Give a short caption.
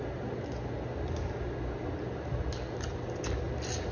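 Cooked blue crab shells being cracked and picked apart by hand.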